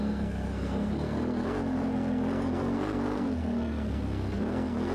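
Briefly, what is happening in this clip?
Can-Am Outlander XMR 1000 ATV's V-twin engine running under way at a steady pull.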